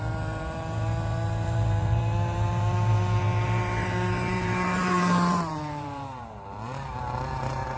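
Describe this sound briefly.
30 cc two-stroke gas engine of a Baja 5T RC truck running at full throttle, its pitch climbing as it accelerates.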